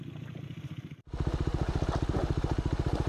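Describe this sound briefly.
Bajaj Pulsar RS200's single-cylinder engine running with a steady, even beat.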